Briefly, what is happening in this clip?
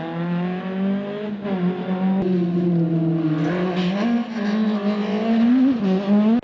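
Rally car engines at full throttle as the cars pass, the pitch climbing and dropping sharply with each gear change, one car after another.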